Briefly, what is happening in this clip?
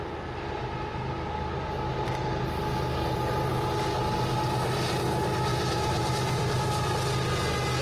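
A diesel-hauled freight train passing close.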